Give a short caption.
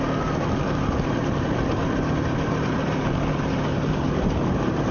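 IZh Jupiter-3 motorcycle's two-stroke twin engine running under way on a dirt track, its note mostly steady and shifting a little in pitch with the throttle, with wind and road noise over it.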